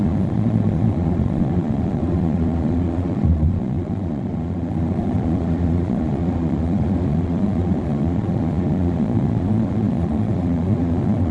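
Car driving on a road, heard from inside the cabin: a steady low rumble of tyres and engine, with one short thump just under three and a half seconds in.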